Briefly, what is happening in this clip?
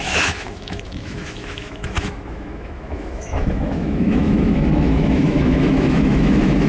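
Street traffic, with a heavy vehicle approaching and passing close by.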